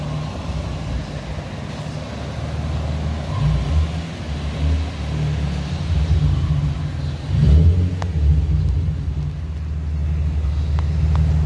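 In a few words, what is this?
car engine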